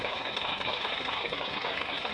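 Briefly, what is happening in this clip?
Scania P410 truck's 13-litre inline-six diesel idling steadily.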